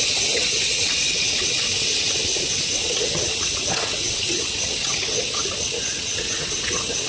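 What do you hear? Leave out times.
Steady high-pitched chorus of insects, with a faint pulsing trill running through it. A few soft clicks and taps come from hands handling food.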